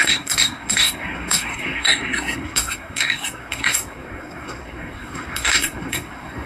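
Metal spoon clinking against a small stainless-steel cup while the last of the chopped carrot is scraped out. The sharp clinks come about two or three a second for the first four seconds, then a few more near the end.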